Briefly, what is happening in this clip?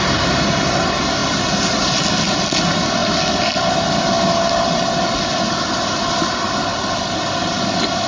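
John Deere combine harvester running steadily while cutting wheat, its engine and threshing machinery giving an even mechanical whine.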